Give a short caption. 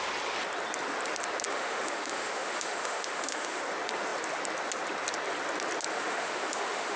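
Steady rush of a river flowing over a gravel bed.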